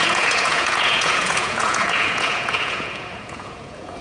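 Audience applauding, the clapping thinning out and dying away about two and a half seconds in.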